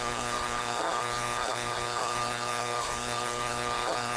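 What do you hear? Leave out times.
Steady electrical mains hum and buzz, a stack of many even tones that holds at one level throughout.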